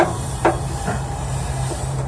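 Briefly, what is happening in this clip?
Blowby hissing from the opened top end of a 1961 Land Rover Series II's 2.25-litre four-cylinder engine as it is turned over: compressed air is leaking past the piston rings into the crankcase. Four sharp clicks stand out over the hiss, with a steady low hum underneath.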